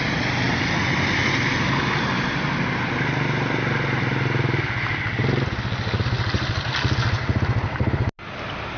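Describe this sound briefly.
Road traffic on a flooded road: vehicle engines running close by with a loud, low rumble.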